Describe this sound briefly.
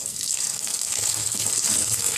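Boneless milkfish frying in hot oil in a wok: a steady sizzling hiss with scattered pops of spattering oil.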